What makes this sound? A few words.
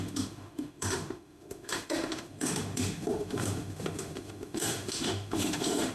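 bulb holder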